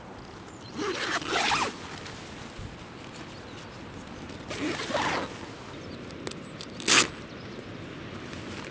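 Nylon shell of an Outdoor Research hoop bivvy being handled as it is packed down, with a pole drawn out of its sleeve. There are three short swishing bursts: about half a second in, about four and a half seconds in, and a sharper, louder one near the end.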